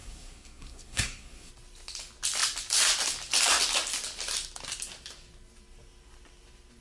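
A foil trading-card pack wrapper being torn open and crinkled by hand, in a dense stretch of crackling from about two to five seconds in. A single sharp click comes about half a second in.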